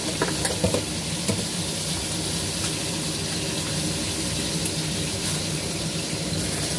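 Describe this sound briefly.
Oil sizzling steadily in a frying pan over a steady low hum, with scattered light knife taps on a wooden cutting board.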